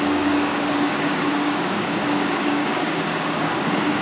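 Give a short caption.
Mini Cooper S R56 winding down on a chassis dynamometer after a power run.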